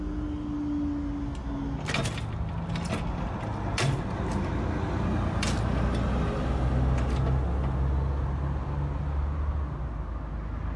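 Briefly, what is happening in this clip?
Level crossing barriers being raised.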